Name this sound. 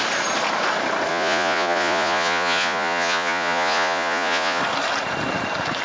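wind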